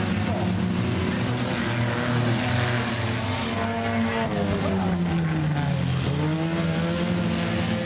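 Several compact-sedan race cars running hard around a dirt oval, their engine notes overlapping. A little past the middle one car's pitch falls and then rises again as it comes off the throttle and back on.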